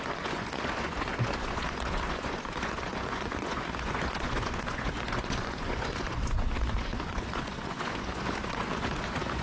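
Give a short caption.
Steady rain falling on a wet street: an even hiss dotted with many small drop ticks.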